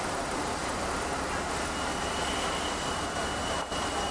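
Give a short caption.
Steady, loud din of heavy machinery in an iron-bar mill.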